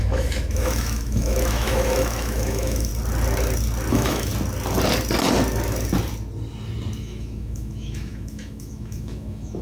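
Trike front wheel and pedals being turned and handled by hand, with one sharp knock a little past halfway; quieter over the last few seconds.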